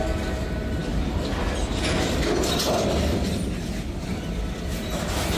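CSX freight train rolling past close by, empty centerbeam flatcars and an autorack going over the rails with a steady rumble of wheels. The wheel clatter swells twice, about two and a half seconds in and again near the end.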